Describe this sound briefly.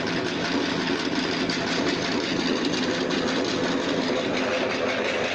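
Screw oil expeller running steadily while pressing sunflower seed: a constant machine drone from the drive and the turning press screw, with no change in speed.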